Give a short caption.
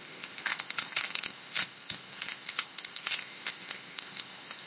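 Beyblade spinning-top parts, a metal fusion wheel and plastic pieces, clicking and clinking as they are handled and fitted together.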